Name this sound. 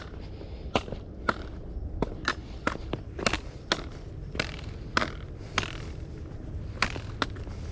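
footsteps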